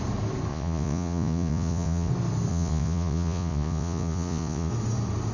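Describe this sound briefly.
City bus engine and drivetrain running while the bus drives, heard from inside the passenger cabin. It is a steady low hum whose pitch shifts up and down a few times as the bus changes speed.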